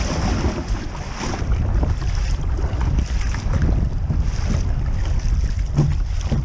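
Wind rumbling on the microphone over rough sea, with choppy waves splashing against a plastic kayak hull. A short low thump about five and a half seconds in.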